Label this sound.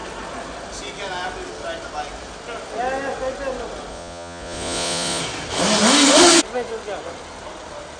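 hiss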